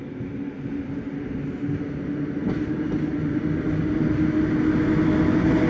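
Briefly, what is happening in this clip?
EP08 electric locomotive hauling an express passenger train as it approaches and runs past: a steady low hum over a rumble that grows steadily louder as it nears.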